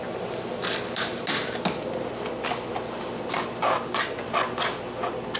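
Small plastic and metal clicks and taps as a lawn-edger engine's plastic air cleaner cover is fitted and its metal wing nut threaded down by hand: three sharper clicks about half a second in, then a run of softer ones, over a faint steady hum.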